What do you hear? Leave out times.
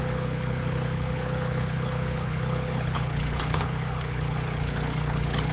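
Small gas engine of a hydraulic log splitter running steadily while a round of wood is pushed onto the wedge and split, with scattered sharp cracks and pops as the wood gives way.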